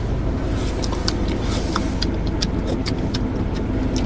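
Steady low hum inside a vehicle cabin, with scattered small clicks and taps of eating: a steel spoon on steel plates and mouth sounds while tasting curry.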